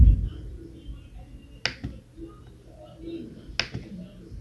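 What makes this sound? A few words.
computer click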